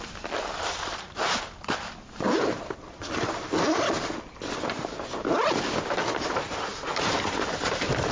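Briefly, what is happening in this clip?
Nylon tent fabric rustling and swishing as it is pulled from its stuff sack and shaken out, in uneven bursts with a few sharp clicks of gear being handled.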